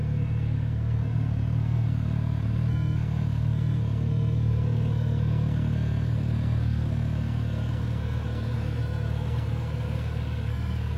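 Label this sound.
motorcycle engine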